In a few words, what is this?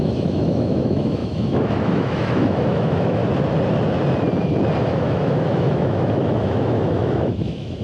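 wind noise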